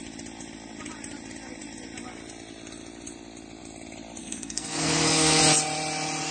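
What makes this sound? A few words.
brush cutter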